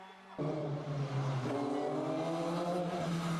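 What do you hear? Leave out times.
Two-litre four-cylinder engine of a Dallara F301 Formula 3 single-seater at full race revs, its pitch repeatedly climbing and dipping as it accelerates and lifts. It is heard in several passes spliced together.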